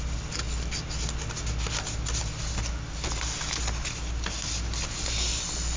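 Paper and card rustling, with many small taps and scrapes, as the layered pages of a handmade mixed-media journal are handled and turned, over a steady low hum.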